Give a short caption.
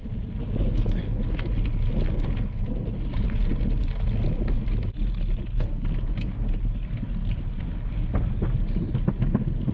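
Wind buffeting the microphone of a bicycle-mounted action camera, with the bicycle's tyres crunching over a gravel trail in scattered sharp clicks and rattles.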